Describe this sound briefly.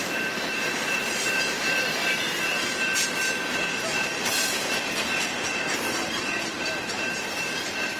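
Double-stack intermodal freight cars rolling past: steady rumble and rattle of steel wheels on the rail, with a thin, steady high-pitched squeal from the wheels.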